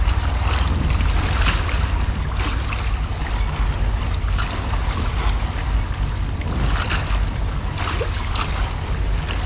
North Sydney Wharf - Violent water lapping at the wharf
Recorded with a pair of DPA 4060s with Earthling Design custom preamps into an H6 handy recorder